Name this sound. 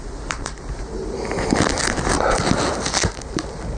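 duct tape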